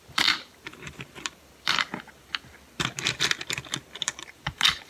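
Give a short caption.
Plastic pill organizer compartment lids being worked open with the fingers: a series of irregular sharp clicks and snaps, a few of them louder than the rest.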